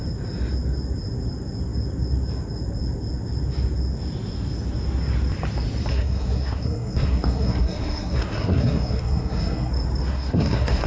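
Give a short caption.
Crickets chirping steadily in a high pulsing trill.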